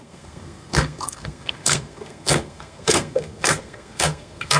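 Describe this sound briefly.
Slime clicking and popping as fingers poke, press and squeeze it, a quick run of sharp separate pops.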